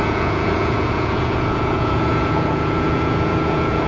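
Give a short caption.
Bell OH-13 Sioux helicopter's piston engine and rotor running, heard from inside the cockpit.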